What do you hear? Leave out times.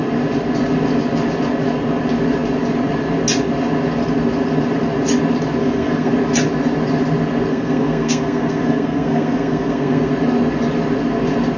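Steady mechanical hum of a household appliance running in a small room. A few light clicks are scattered through it.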